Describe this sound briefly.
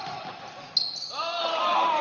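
Basketball bouncing on a gym floor during a game, a series of irregular sharp strikes, with voices calling out in the echoing hall.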